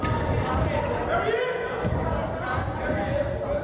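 Basketball bouncing on a hardwood court during live play, with shouting voices echoing through a large gym.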